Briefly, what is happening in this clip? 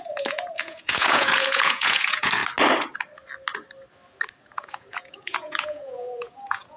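A plastic-wrapped Fun & Joy chocolate egg crinkling and crackling in the fingers as its wrapper is torn and its foil lid peeled back. The crackles come in irregular bursts.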